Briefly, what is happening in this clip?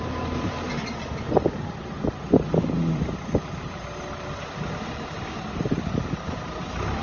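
JCB 3DX backhoe loader's diesel engine running while its loader and backhoe hydraulics are worked.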